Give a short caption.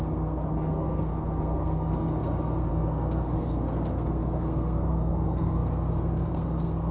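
Heavy truck's diesel engine running steadily at cruising speed, with a low even hum and tyre and road noise, heard from inside the cab.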